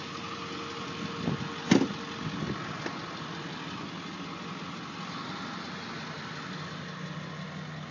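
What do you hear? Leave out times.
7.3L Power Stroke turbo-diesel V8 idling steadily, heard from inside the cabin.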